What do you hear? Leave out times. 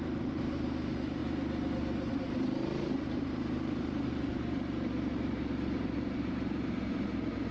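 2018 Triumph Street Scrambler's 900 cc parallel-twin engine running through a Vance & Hines exhaust, cruising at steady throttle.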